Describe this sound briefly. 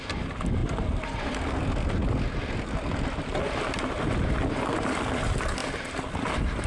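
Wind buffeting the microphone: an uneven low rumble that swells and drops, with a few scattered clicks.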